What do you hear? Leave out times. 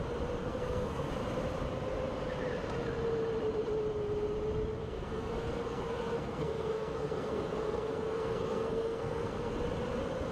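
Electric go-kart motor whining at speed. Its pitch dips and rises again several times as the kart slows for corners and accelerates out of them, over rumbling tyre and chassis noise.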